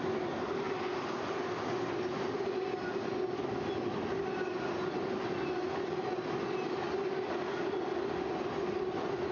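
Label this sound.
freight train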